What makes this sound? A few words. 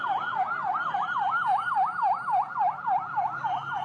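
siren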